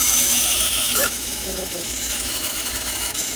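Small servo motors of a desktop pen-plotter robot arm moving the pen: a click at the start, a hiss lasting just over a second that cuts off suddenly, then short whines as the arm begins drawing.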